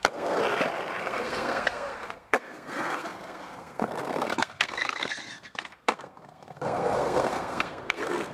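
Skateboard wheels rolling over rough pavement, broken by sharp clacks of the board popping and landing about five times, with abrupt changes between separate takes.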